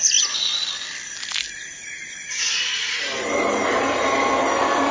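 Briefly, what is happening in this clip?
Nature ambience of birds chirping over a steady high insect drone.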